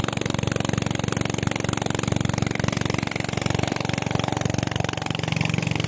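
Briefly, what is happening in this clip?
Small engine driving a centrifugal irrigation water pump, running steadily, with the rush of pumped water.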